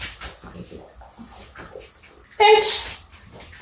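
A single short, high-pitched bark from a Boston terrier, about two and a half seconds in, after faint shuffling sounds.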